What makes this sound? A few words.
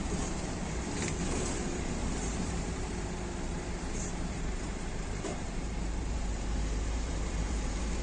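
vehicle horn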